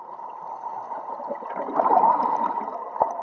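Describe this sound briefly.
Scuba diver breathing through a regulator.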